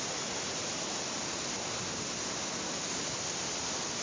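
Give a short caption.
Swollen mountain river in spate after heavy rain, rushing through white-water rapids with a steady, loud roar.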